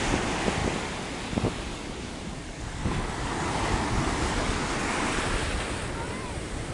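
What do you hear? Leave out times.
Ocean surf breaking and foam washing up over the sand.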